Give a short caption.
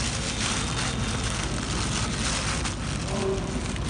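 Thin plastic bag crinkling and rustling in irregular bursts as a hand presses and rolls a lump of bread bait through powdered pig-feed bran inside it.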